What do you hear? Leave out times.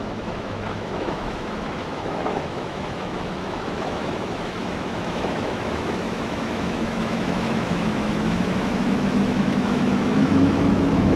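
Outboard motors on fast boats running at speed.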